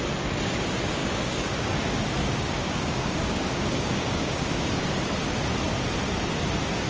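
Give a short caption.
Creek water rushing steadily, an even, unbroken hiss.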